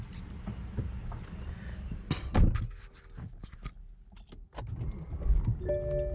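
BMW sedan: the driver's door shuts with a loud thud about two and a half seconds in, muffling the rain outside. About two seconds later the engine starts and runs, and a steady dashboard chime sounds near the end.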